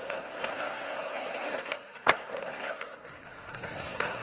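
Skateboard wheels rolling over rough asphalt, a steady gritty rumble, with one sharp clack a little over two seconds in.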